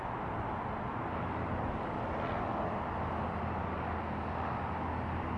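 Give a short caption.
A Boeing 737-800's CFM56-7B turbofan engines running as the jet lines up on the runway.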